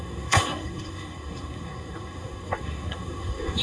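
One sharp, loud knock about half a second in, like a hard blow on a solid surface, followed by a few faint clicks near the end, over a steady low background rumble.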